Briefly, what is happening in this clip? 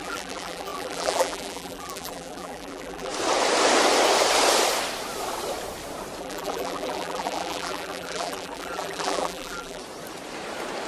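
Water lapping and washing.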